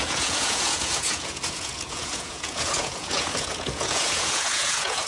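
Plastic wig packaging and its cardboard insert rustling and crinkling as they are handled and pulled open, with scattered short crackles.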